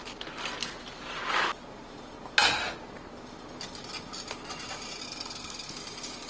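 Dry penne poured from a box into a stainless saucepan of boiling water, with a sharp knock about two and a half seconds in. Then a wooden spoon stirs against the pan over the bubbling water.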